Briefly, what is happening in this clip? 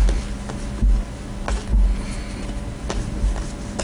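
Panini Contenders football trading cards being flipped through by hand, each card slid off one stack onto another: faint, scattered clicks of card edges.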